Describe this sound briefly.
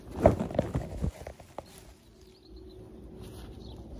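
Rustling and crackling of grass and leaves close to the microphone.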